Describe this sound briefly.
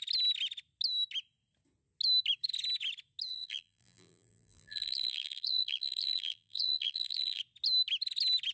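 Caged rufous-headed prenjak singing loudly and persistently.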